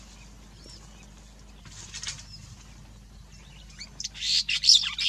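Donaldson-Smith's sparrow-weaver calling: a short burst of high chirps about one and a half seconds in, then a louder run of rapid, high chattering notes lasting nearly two seconds near the end.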